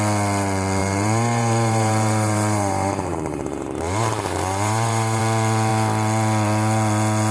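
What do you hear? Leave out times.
Ryobi RY3714 14-inch corded electric chainsaw cutting down through a stump at ground level. The motor's pitch sags under load and climbs back again and again as the chain bites and frees, with a few short drops in speed along the way.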